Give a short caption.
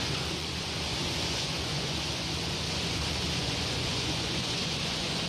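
Motor City Wash Works tunnel car wash running.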